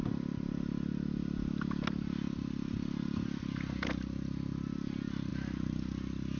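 A small engine running steadily at a constant speed, with two brief clicks about a third and two thirds of the way through.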